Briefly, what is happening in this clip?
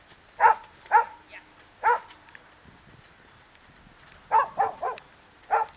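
Standard poodle on a leash barking at a decoy in protection training. There are seven sharp barks in two bursts.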